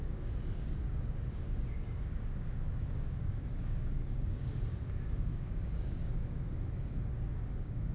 竹北童玩公園, Zhubei City - in the Park
in the Park, Traffic sound, sound of the birds